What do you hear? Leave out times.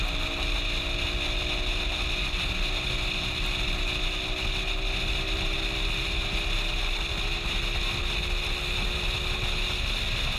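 Motorcycle engine running at a steady cruise, its pitch shifting slightly a few times, under a constant rush of wind and road noise on the bike-mounted microphone.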